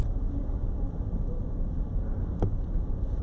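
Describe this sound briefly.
Steady low rumble of room noise in a large auditorium.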